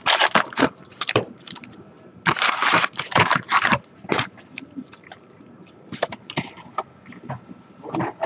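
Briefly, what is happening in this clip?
Foil wrappers of trading-card packs crinkling and crackling as the packs are handled and stacked, in short irregular bursts with sharp clicks.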